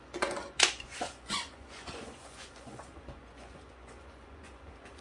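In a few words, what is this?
handling noise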